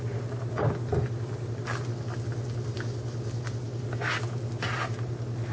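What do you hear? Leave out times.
Silicone spatula scraping and tapping in a nonstick skillet as setting scrambled eggs are pushed around and broken up.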